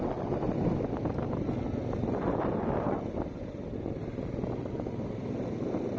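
Quad bike (ATV) engine running while riding along a dirt track, mixed with heavy wind buffeting the microphone.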